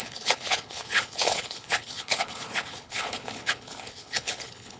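A paper strip being folded back and forth by hand into accordion pleats: irregular crisp rustles and creases, a few a second.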